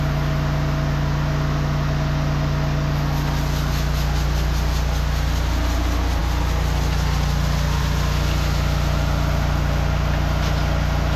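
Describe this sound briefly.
Trailer-mounted drain jetter's engine running steadily while water hisses from a hose nozzle spraying a concrete floor.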